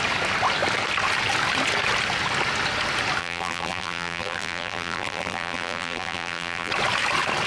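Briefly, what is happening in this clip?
A dense shoal of carp thrashing and feeding at the pond surface.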